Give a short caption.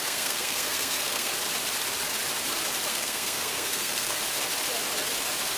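Water falling steadily from a height into a pool, splashing continuously: an even, unbroken rushing hiss from a small artificial waterfall.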